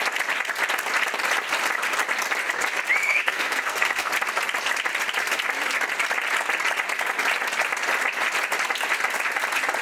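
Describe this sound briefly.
Audience applause, breaking out at once and holding steady and dense.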